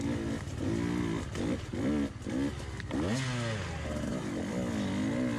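Two-stroke dirt bike engine running on the trail, its pitch rising and falling with the throttle, with one sharp rev-up a little over two and a half seconds in.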